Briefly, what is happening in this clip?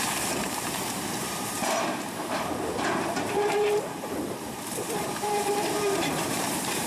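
Heavy demolition of a concrete water tower: a hydraulic breaker on a Komatsu PC220LC excavator hammering the wall while material handlers tear at it, concrete cracking and falling, over diesel engines running. Loud and continuous.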